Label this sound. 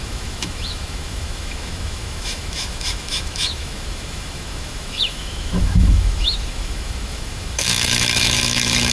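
Lichtenberg burner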